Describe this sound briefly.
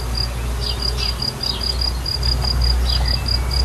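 Honeybees buzzing as they fly in and out of a Warré hive entrance. Over the buzzing runs a steady, fast, high-pitched insect chirp.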